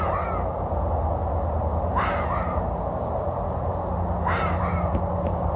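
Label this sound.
fox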